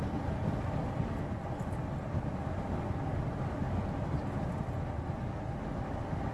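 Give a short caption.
Steady low rumble of a car's road and engine noise, heard inside the cabin while driving.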